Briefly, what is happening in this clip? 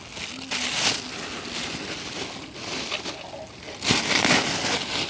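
Thin clear plastic bags rustling and crinkling in uneven bursts as vegetables are handled and packed into them by hand.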